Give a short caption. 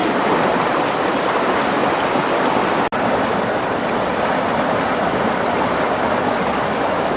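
Shallow river running over rocks: a steady rushing of water.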